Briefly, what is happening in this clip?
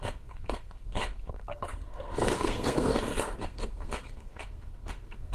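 Close-miked chewing and crunching of a mouthful of muksabal: acorn jelly in cold broth with cucumber and kimchi, many small crunches in a row.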